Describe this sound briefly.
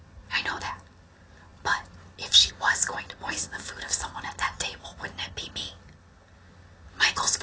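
A woman whispering to camera in short phrases, with a few pauses.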